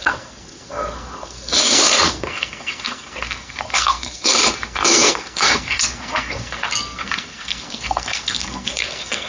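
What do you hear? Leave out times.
A person slurping noodles from a bowl of noodle soup, with several slurps.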